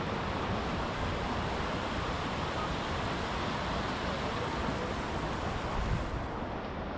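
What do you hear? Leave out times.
River water rushing over shallow rapids: a steady, loud hiss.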